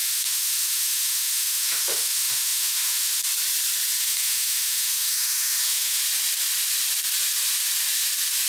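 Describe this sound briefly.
Chopped vegetables (carrot, leek, zucchini and onion) sizzling in oil in a frying pan, with a wooden spatula knocking and scraping against the pan as they are stirred.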